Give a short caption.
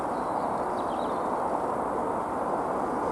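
Steady outdoor background noise, even and unchanging, with a few faint bird chirps.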